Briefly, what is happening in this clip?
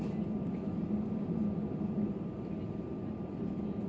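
Steady cabin noise inside an Airbus A320 taxiing after landing: a low engine hum with a thin steady whine above it.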